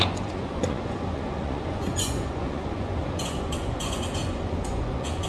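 A few knocks and handling sounds as the person shifts and swings an arm near the microphone, then scattered faint light clicks, bunched together in the second half, from the computer desk over a steady low room hum.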